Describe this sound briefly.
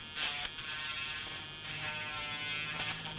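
Battery-operated grinding pen whirring faintly as its tip grinds into the NEC chip's package to expose a pin broken off inside.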